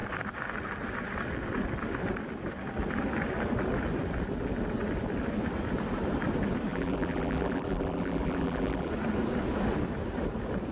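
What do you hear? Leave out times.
Wind buffeting the microphone and tyres rolling over a gravel road on a moving e-bike.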